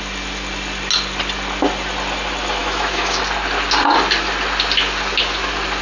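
Puri frying in hot oil in a kadhai: a steady sizzle that grows a little partway through. Sharp clinks and knocks of utensils cut in, the loudest a knock about three and a half seconds in.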